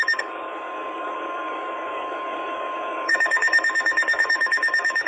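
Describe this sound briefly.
A NOAA weather alert radio plays the hissy tail of a broadcast with three short data-tone bursts.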